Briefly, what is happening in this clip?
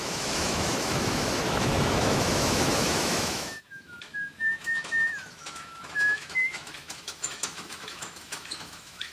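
Surf breaking and washing over a sandy beach, a steady rushing that swells and eases.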